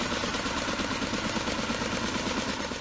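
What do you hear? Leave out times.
Kaman K-MAX intermeshing-rotor helicopter in flight, powered by a Honeywell T53-17 turboshaft.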